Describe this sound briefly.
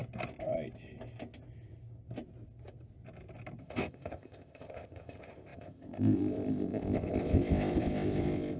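Glider's ground roll on a rough dirt strip during an aerotow takeoff: a steady low drone from the tow plane's engine ahead, with many short knocks and rattles from the airframe.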